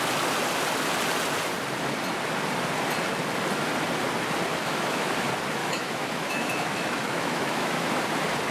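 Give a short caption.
Mountain stream rushing and splashing over rocks in small cascades.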